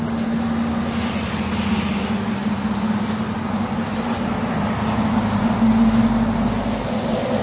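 Garden hose spray pattering onto leafy vegetable plants and soil, a steady hiss, over a steady low hum.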